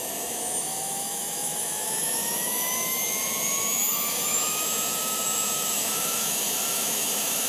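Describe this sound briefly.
Home-built Kamps gas turbine running on kerosene: a high whine over a rushing hiss.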